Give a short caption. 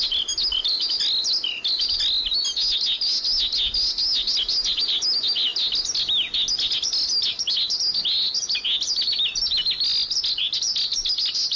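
Horsfield's bush lark (branjangan) singing a fast, unbroken stream of high chirps and trills.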